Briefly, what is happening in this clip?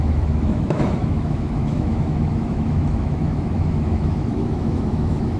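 A steady, low machine hum made of several low tones.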